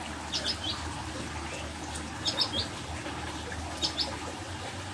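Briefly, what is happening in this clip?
Ciblek gunung (a prinia) calling.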